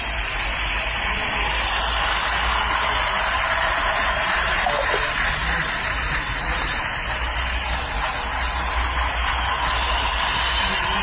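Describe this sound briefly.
Model train running on its track out of view.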